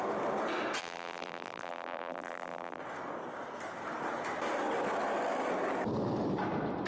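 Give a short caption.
Skateboard wheels rolling on a concrete floor and trucks grinding along a ledge, heard as a loud, continuous rough noise broken into several short clips that change abruptly.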